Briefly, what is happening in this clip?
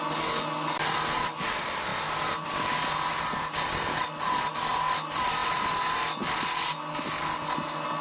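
Hand-held turning tool cutting a spinning wooden vase blank on a wood lathe: a continuous rough scraping hiss of steel shaving the wood, broken by many short gaps, over the steady hum of the lathe.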